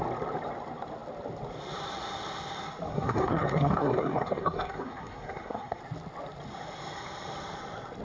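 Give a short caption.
Scuba regulator breathing heard underwater.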